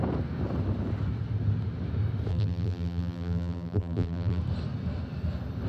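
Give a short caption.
BNSF double-stack intermodal freight train passing close by: a steady, loud rumble of well-car wheels on the rails with scattered clanks.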